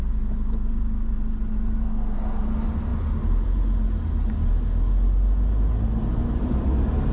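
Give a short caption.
Car driving along a town street: steady low engine and road rumble.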